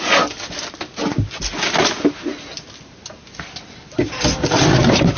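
Rummaging through a pile of boxed and wrapped fireworks: packaging rustling with scattered knocks and bumps, busiest and loudest in the last couple of seconds.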